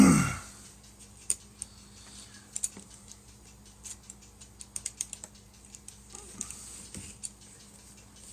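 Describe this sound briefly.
Cardboard model-kit box being opened and handled.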